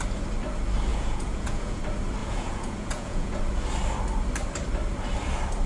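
Cable machine clicking lightly and irregularly as its cable is pulled through repeated paddle-like strokes, over a steady low hum.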